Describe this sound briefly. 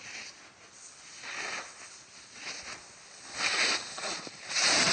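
Snowboard carving through slushy spring snow.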